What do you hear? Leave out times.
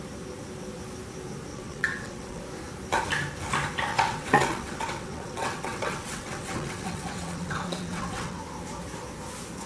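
Scattered small clicks, taps and clinks of paint jars and a brush being handled while paint is picked up for mixing.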